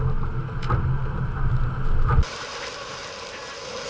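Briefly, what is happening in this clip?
Wind buffeting the microphone and sea water rushing past a sailing yacht's hull in rough seas, with a steady low hum through the loudest stretch.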